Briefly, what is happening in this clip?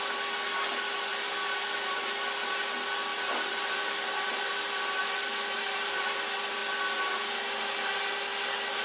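Steady background hiss with a faint, even whine of several steady tones, unchanging throughout.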